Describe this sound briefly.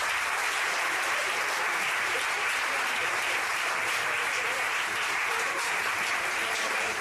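Audience applauding, steady loud clapping.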